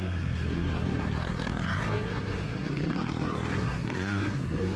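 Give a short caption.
Dirt bike engines running at low revs as the bikes are worked up a steep muddy climb.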